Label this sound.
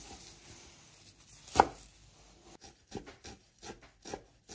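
knife chopping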